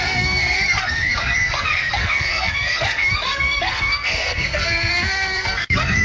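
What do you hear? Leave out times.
A high-pitched screaming voice, wavering and held almost without a break.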